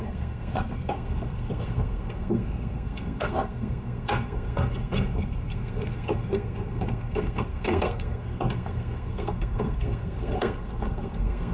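Irregular taps, clicks and crinkles of hands pressing foil-backed Dynamat Extreme sound-deadening mat against the sheet-metal inner skin of a van's cargo door, with a sharper knock about seven and a half seconds in. A low steady hum runs underneath.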